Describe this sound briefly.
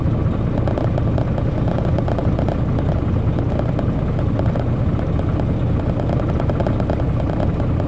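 A 2002 MCI D4000 coach's Detroit Diesel Series 60 engine droning under way, heard from the rear of the bus.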